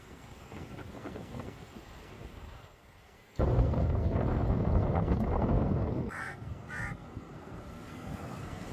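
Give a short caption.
Surf washing on a beach with wind on the microphone.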